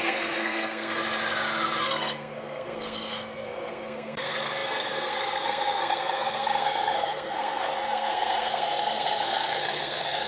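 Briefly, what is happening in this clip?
Bandsaw running and cutting through a thick softwood block along a curved line.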